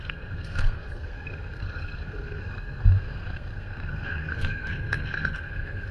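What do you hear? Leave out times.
Bicycle riding noise picked up by the rider's camera: a steady tyre-and-drivetrain hum with wind buffeting the microphone, small rattles and occasional low thumps.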